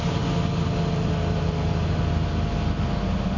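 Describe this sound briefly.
Interior sound of a LiAZ-5292.65 city bus driving: the engine and drivetrain drone steadily.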